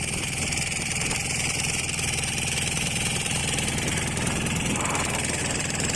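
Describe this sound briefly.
Motorboat engine running steadily while the boat moves along the river.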